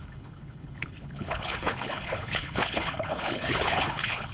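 Wading footsteps splashing and sloshing through shallow floodwater, picking up about one and a half seconds in into a run of irregular splashes.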